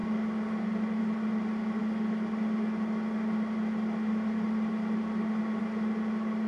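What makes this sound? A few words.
welder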